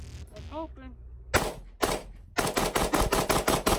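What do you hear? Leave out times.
Colt 602-style M16 rifle firing.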